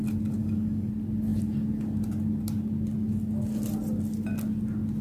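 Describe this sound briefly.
Sliced tomato and onion dropped by hand into a bowl of chopped bitter gourd, making soft scattered pats and light taps, over a steady low hum.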